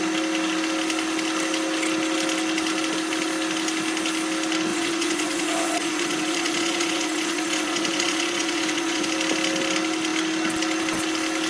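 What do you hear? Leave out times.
Wood lathe running with a steady motor hum while a gouge cuts a spinning epoxy-resin and bamboo-root blank, a continuous hissing scrape of the cut.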